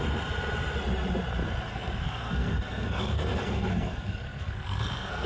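Kubota tractor's diesel engine running steadily, with a brief louder moment about three seconds in.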